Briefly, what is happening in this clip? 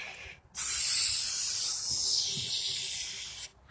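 Aerosol spray paint can spraying in a string of short hissing bursts.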